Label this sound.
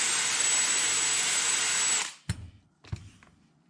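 power drill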